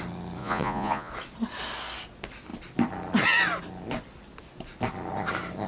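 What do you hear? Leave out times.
Dog growling in a play fight with a cat batting at it, a low steady growl broken by a few louder growling calls.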